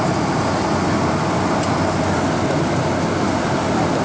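Steady cabin noise inside a Boeing 747 on approach for landing: the jet engines and rushing airflow heard through the fuselage as an even, unbroken drone.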